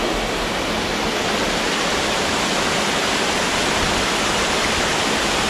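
Water of a small waterfall rushing and splashing steadily over rock, right at the microphone.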